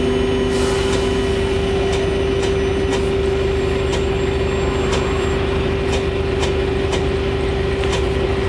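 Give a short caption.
Cabin noise of a Volvo 7900A Hybrid bus: a steady hum with a constant whine on top.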